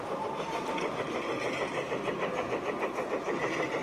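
G-scale model steam tank locomotive running along the track: a steady mechanical running sound with a fast, even pulsing.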